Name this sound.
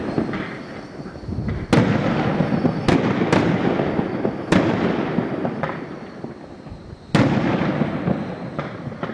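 fireworks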